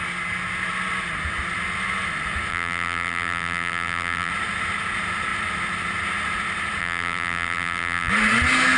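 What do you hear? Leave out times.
Snowmobile engines idling steadily.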